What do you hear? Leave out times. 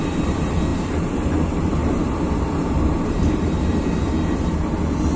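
Steady low running rumble heard from inside a moving rail passenger car.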